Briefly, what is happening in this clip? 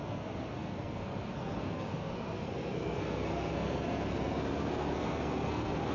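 Heavy wind rushing over the microphone of a camera on a motorcycle at road speed, with the motorcycle's engine underneath.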